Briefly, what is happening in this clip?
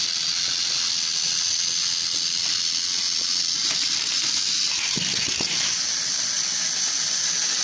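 Battery-powered Thomas & Friends toy train engines running, their small motors and plastic gearboxes giving a steady high-pitched whir, with a few light plastic clacks.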